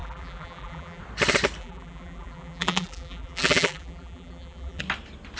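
Lancer Tactical LT-02 M4 CQBR electric airsoft rifle firing short full-auto bursts, each a quick rattle of shots from the gearbox, five bursts about a second apart.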